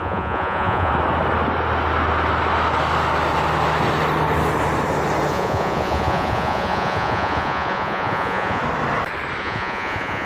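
Interstate traffic passing below: steady tyre noise with the low drone of a heavy truck's diesel engine, which fades out about halfway through. The noise drops suddenly about eight and a half seconds in, and there is a single sharp click near the end.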